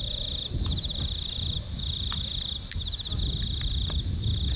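Night insects calling in a steady, high-pitched trill, in long phrases broken by short gaps, over a low rumble, with a sharp click about three seconds in.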